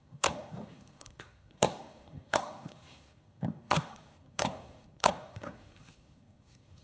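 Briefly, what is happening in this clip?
Fingers pressing and squishing slime, making sharp wet pops and clicks as trapped air bursts.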